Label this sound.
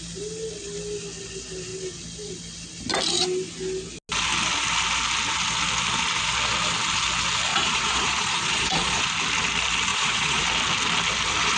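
frying pan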